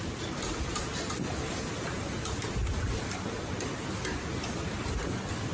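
Wire whisk stirring a cream and cheese sauce in a stainless steel pot, its wires clicking against the pot about twice a second at an uneven pace.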